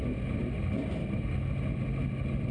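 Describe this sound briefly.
Race car engine running steadily, heard loud from inside the cockpit.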